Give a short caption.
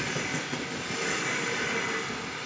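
ЭП2К electric locomotive and its passenger coaches passing at speed.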